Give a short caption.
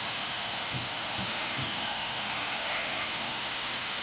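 Circular saw running steadily under load, ripping a long cut through the wooden filler along the edge of a painted cabinet to trim it to a scribe line.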